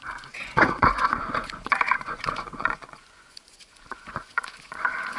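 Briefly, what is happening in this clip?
Footsteps crunching irregularly on a loose, rocky dirt trail as a hiker walks behind a guide dog.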